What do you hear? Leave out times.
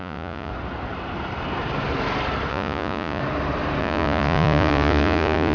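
Street traffic.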